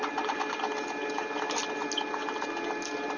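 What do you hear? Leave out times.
Close-miked chewing and mouth sounds of someone eating fried rice by hand: irregular wet clicks and smacks, with fingers picking at the rice on the plate. A steady faint hum lies beneath.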